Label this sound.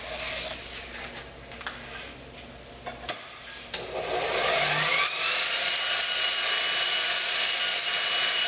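belt grinder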